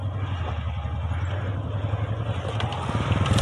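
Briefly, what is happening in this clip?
ATV (quad bike) engine running with a low steady hum.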